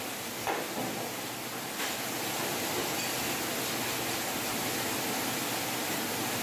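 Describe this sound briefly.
Electric arc welding on a steel gate frame.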